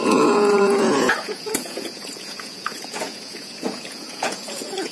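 An animal calls once, a loud pitched call lasting just over a second, followed by faint scattered clicks.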